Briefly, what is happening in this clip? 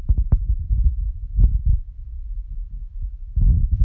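Low rumble and irregular thumps of a phone's microphone being handled and brushed against clothing, with wind buffeting, as the phone is carried outdoors.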